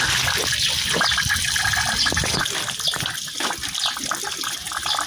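Water pouring out of a PVC overflow pipe at the base of a plastic basin pond and splashing onto the ground, growing fainter about halfway through. This is the overflow draining off the excess until the water inside falls to the pipe's set height, where the flow stops.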